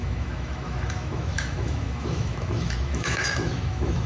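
Ice cube clinking and knocking on a hard surface as a dog plays with it: a few sharp separate clicks, the loudest cluster about three seconds in.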